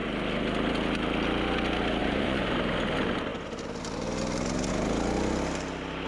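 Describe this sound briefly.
Wing mower's small petrol engine running steadily at high speed while cutting grass.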